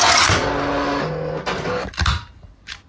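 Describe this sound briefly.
Paper and stickers being handled on a desk.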